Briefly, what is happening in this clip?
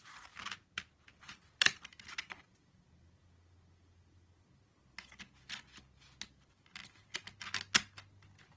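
A plastic DVD case being handled and opened, with the disc pressed on its centre hub.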